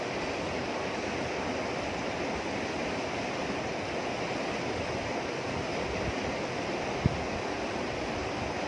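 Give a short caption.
Fast river rapids rushing over rocks, a steady even rush of water.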